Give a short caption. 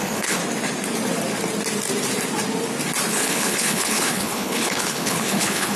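Sal leaves rustling and crackling as hands fold them into a parcel, in scattered short crackles with a few louder snaps.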